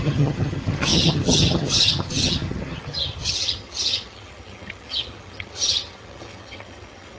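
Small birds chirping: short high chirps, many in quick succession at first, then fewer and more scattered. Under them a louder low rustling rumble stops about three seconds in.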